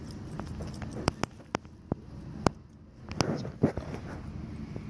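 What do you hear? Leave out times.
Scattered sharp metal clicks and jingles from a Great Pyrenees' collar tags and leash clip as the dog moves close.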